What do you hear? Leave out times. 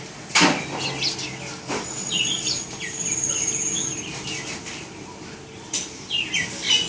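Small birds chirping in several bursts of quick, falling high notes.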